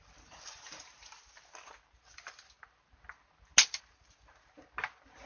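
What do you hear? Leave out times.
Dry twigs and leaf litter rustling and snapping as a smoking brush pile is worked by hand and with a machete.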